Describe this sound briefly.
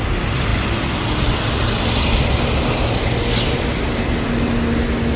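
Road traffic on a city street: a steady rumble of passing cars and buses.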